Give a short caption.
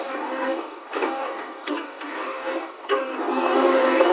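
JCB 3DX backhoe loader's diesel engine and hydraulics running as its rear bucket digs in the trench.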